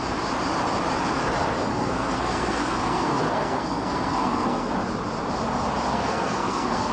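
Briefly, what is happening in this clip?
A steady, high insect chorus.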